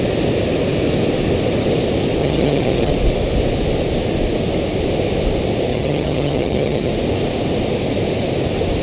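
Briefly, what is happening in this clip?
Steady rushing of water pouring over a dam spillway, even and unbroken throughout.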